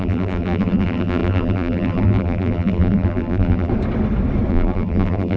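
Lynton and Lynmouth Cliff Railway's water-balanced funicular car running down the steep track, its wheels rumbling steadily on the rails.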